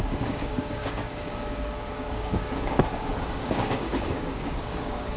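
Express train running at speed, heard from inside a passenger coach with an open window: a steady rumble of wheels on rail with a few sharp clacks as the wheels pass over joints.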